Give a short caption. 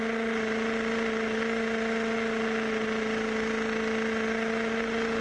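HPI Baja 5B SS RC buggy's small two-stroke petrol engine running steadily at high revs while the car drives along, its pitch creeping slightly upward.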